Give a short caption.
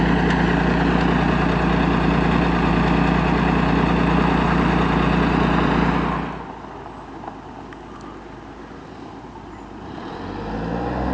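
1986 Peterbilt 310 garbage truck's diesel engine idling steadily up close.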